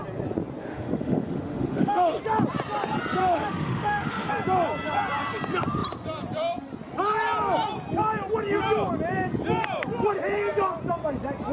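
Spectators and coaches shouting and cheering over a football play. About halfway through, a referee's whistle sounds one steady shrill blast of a little over a second, blowing the play dead after a tackle.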